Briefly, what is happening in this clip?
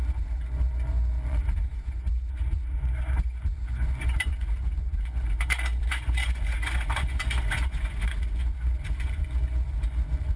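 Opel Corsa B rally car at racing speed on a gravel stage, heard from inside the cabin: the engine running hard over a deep steady rumble, with gravel and stones clattering against the underbody, heaviest in two spells.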